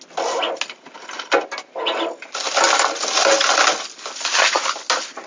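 Plastic packaging rustling and crinkling in irregular bursts as wrapped parts are handled and lifted out of a laser cutter, with a few sharp knocks about three quarters of the way through.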